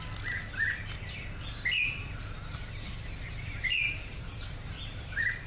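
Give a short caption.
A bird calling repeatedly.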